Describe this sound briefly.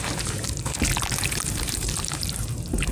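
Hands crumbling dry powdery lumps into a basin of water and squeezing the wet slurry.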